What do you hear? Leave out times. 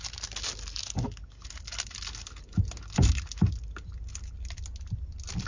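Cat crunching dry food from a ceramic bowl, with faint crackly rattling and scattered clicks and knocks.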